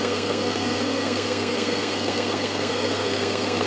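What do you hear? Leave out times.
Pulsed DC TIG welding arc on an R-Tech TIG261 inverter welder, hissing steadily as a 4 mm stainless steel butt joint is fusion-welded without filler, over a steady low hum.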